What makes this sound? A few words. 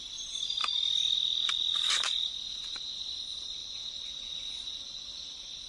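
insects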